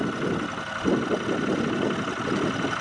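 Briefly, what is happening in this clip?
Two-wheel walking tractor's single-cylinder diesel engine running hard and chugging.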